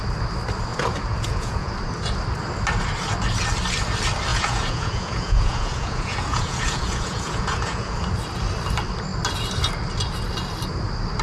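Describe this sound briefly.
Insects singing: one steady, high, unbroken drone. Over it come scattered sharp clinks and knocks of a pot and utensils being handled at a camp stove.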